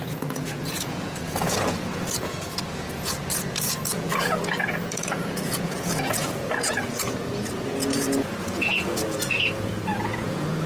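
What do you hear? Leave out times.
Steel bricklaying trowel scraping and tapping wet cement mortar on red clay bricks as the bricks are buttered and pressed into place: an uneven run of short scrapes, knocks and clicks.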